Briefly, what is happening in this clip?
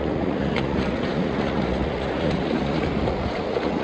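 Surf washing in over the shallows in a steady hiss.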